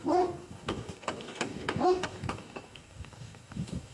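A dog barks twice, about a second and a half apart, among scattered sharp clicks.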